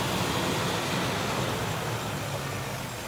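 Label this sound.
water truck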